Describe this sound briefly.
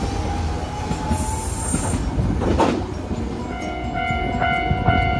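A Hiroden tram pulls away.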